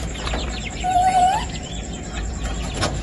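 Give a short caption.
Chickens clucking now and then.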